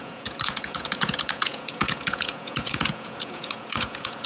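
Typing on a computer keyboard: a quick, irregular run of key clicks, with one harder keystroke about four seconds in.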